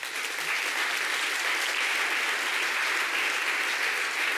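Audience applauding, a dense clapping of many hands that eases off near the end.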